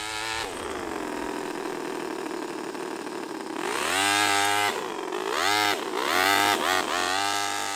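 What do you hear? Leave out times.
Small combustion engine of a home-built RC car revving up and down as the car drives.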